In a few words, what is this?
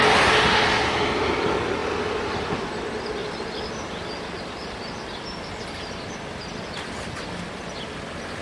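train and traffic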